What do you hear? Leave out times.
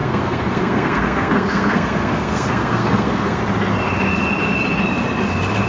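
LNER K4 three-cylinder 2-6-0 steam locomotive working uphill with a train, approaching steadily.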